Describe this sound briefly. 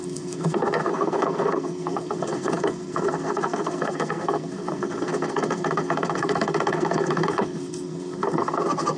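Hands and a tool working inside an opening cut in a tiled bathroom wall: irregular bursts of scraping, rattling and rapid clicking, with a couple of sharp knocks.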